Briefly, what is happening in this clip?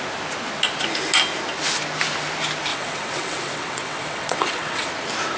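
A few faint, sharp clicks and ticks as a click-type torque wrench is handled and its setting turned to a new value.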